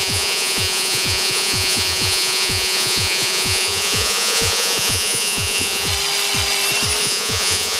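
Small angle grinder running steadily with an abrasive disc pressed against rusty steel, grinding the rust off a shock absorber strut part. Its motor pitch rises briefly about four seconds in and again near the end as the pressure on the disc changes.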